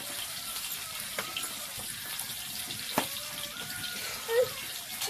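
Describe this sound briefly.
Small fish tipped into hot oil in a wok.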